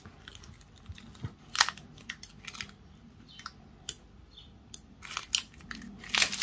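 Cut adhesive vinyl being weeded with a hooked weeding tool: scattered small ticks and crackles as scraps are picked and peeled off their backing sheet, with a longer stretch of crinkling near the end.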